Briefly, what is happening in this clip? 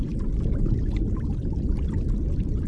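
Underwater rush of air bubbles from a diver's plunge into the sea: a steady low rumble.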